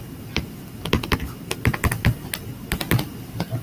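Stylus tapping and clicking on a tablet screen while writing by hand: about ten faint, sharp, irregular taps.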